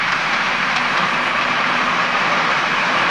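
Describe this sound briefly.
Locomotive-hauled passenger train running past at a distance.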